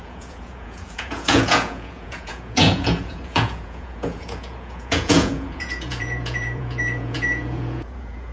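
Several sharp knocks and clatters, like a cupboard or appliance door being opened and shut. Then a household appliance runs with a steady low hum for about two seconds, with a quick run of short, high beeps over it, and cuts off suddenly.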